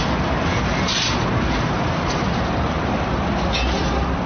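Steady city street traffic rumble, with short hissing bursts at the start, about a second in, and a fainter one near the end.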